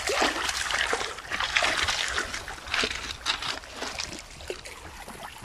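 Dogs wading and splashing through shallow water over pebbles, with water trickling and dripping; the splashing dies down near the end.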